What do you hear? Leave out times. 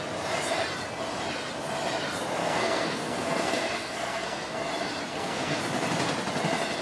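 Double-stack intermodal freight train rolling past: steady wheel and rail noise with rhythmic clicking over the rail joints and a steady ringing tone from the wheels.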